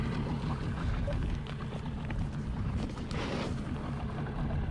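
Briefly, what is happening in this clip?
Small petrol outboard motor pushing an inflatable boat along.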